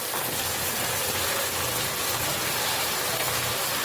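Tomato and onion masala sizzling and bubbling in oil in an aluminium pot on the stove, a steady hiss.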